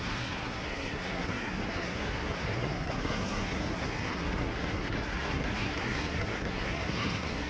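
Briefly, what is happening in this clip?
Wind rushing over the microphone of a helmet camera on a moving motorcycle.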